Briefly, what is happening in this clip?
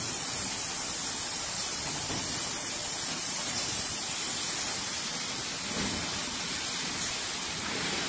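A piston filling machine for 5 L motor oil at work: a steady hiss with a few sharp clicks scattered through it.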